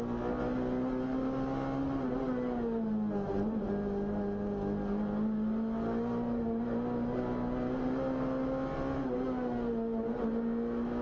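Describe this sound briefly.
Hill-climb race car's engine heard from inside the cockpit, driven hard.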